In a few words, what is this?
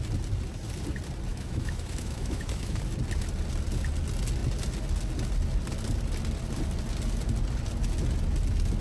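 turn signal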